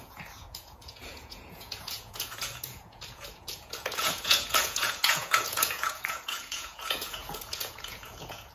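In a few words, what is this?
pet treat toy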